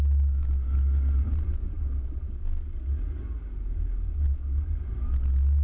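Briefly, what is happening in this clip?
Toyota Hilux Vigo pickup driving over soft sand dunes, heard from a hood-mounted camera: a heavy low rumble throughout, with the engine revving up and easing off in three surges.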